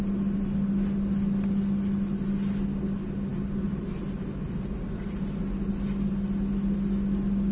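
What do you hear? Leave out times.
Inside a stainless-steel economy-premium passenger train coach.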